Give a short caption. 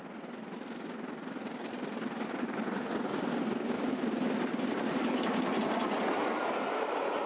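Steam-hauled passenger train, with LMS Stanier 8F 2-8-0 No. 48151 at its head, approaching and running past.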